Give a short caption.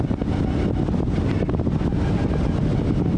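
28-foot Nordic Heat V-hull powerboat running at high cruising speed, around 4800–4900 RPM: a steady, even mix of deep engine drone and hull-on-water noise, heavily buffeted by wind on the microphone.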